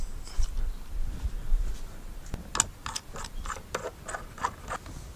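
A run of small sharp clicks and scrapes, about three or four a second for two seconds, as a sportbike's mirror is fitted to its plastic front fairing by hand, over a low rumble of wind on the microphone.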